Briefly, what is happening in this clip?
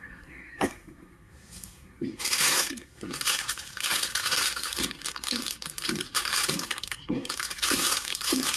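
Clear plastic bag crinkling and rustling as it is handled and pulled open around a toy tractor.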